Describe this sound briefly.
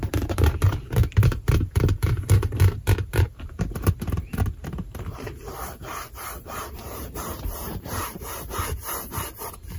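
Long fingernails scratching and tapping on a car's leather seat upholstery in quick, dense runs of strokes, louder in a couple of bursts.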